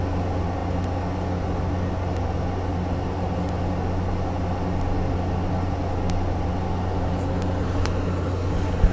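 Room air conditioner running with a steady, loud low hum, with a couple of faint ticks near the end.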